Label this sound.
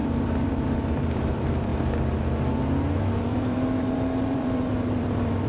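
aircraft engine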